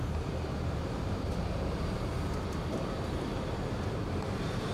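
Steady background hum and hiss with no speech, a low droning noise like a room's air conditioning or fan, with a faint click about four and a half seconds in.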